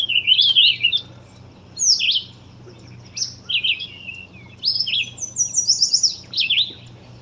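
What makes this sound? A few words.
bird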